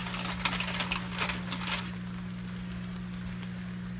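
Rapid light crackling and clicking for about two seconds as a baked pork chop is lifted from its pan onto a plate, then only a steady low hum.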